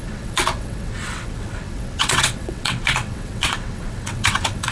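Typing on a computer keyboard: irregular keystroke clicks, a few keys at a time with short pauses between.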